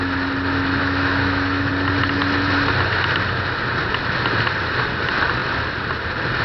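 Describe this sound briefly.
Wind and road noise on a motorcycle-mounted camera riding along a highway at speed.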